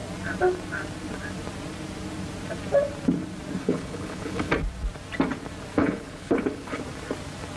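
Steady buzzing hiss of an early-1930s film soundtrack, with a few faint whimpers near the start and then a run of irregular short taps in the second half.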